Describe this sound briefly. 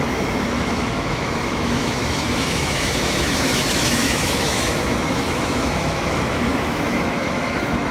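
Taiwan High Speed Rail 700T high-speed train pulling out of an underground station, its carriages running past at close range with a steady noise of wheels and air.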